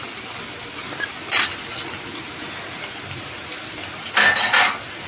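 Chopped onions frying in oil in an aluminium pan, a steady sizzle. There is one short knock about one and a half seconds in, and two loud metallic clinks near the end.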